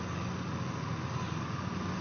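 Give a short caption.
Small tractor engine running while the tractor works a flooded rice paddy.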